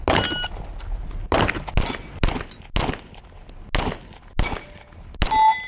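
Glock pistol fired in a rapid string of about nine shots at steel plates, with the plates ringing after hits.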